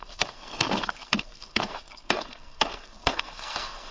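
Ice chisel stabbing down into snow-covered lake ice, chipping out a test hole in ice about two and a half inches thick: eight or so sharp crunching strikes, about two a second.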